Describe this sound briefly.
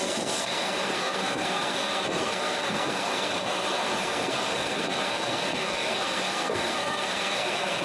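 Electric rotary polisher running with a foam pad on a car body panel.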